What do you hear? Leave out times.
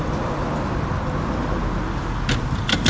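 Wires and white plastic plug connectors of a heater kit harness being handled.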